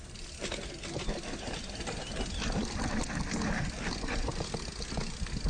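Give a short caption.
Mountain bike riding fast down a dirt trail, heard from on the bike: a steady rumble of tyres and wind, with the rattle and clicks of the bike jolting over bumps.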